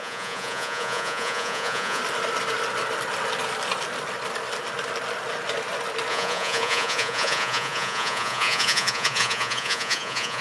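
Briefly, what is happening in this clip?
Model railway train running on the layout's track: a small electric motor whirring and the wheels rattling and clicking over the rail joints.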